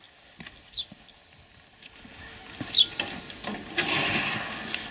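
Footsteps on dry ground approaching a wooden outhouse, with two short bird chirps about a second and three seconds in, then a sharp click of the outhouse door's metal latch near the end.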